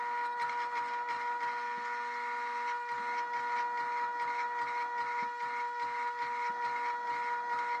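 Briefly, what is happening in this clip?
Hydraulic forging press running under load as it squeezes a red-hot wootz steel ingot: a steady, unchanging whine from the press's pump, with fast, irregular crackling ticks over it.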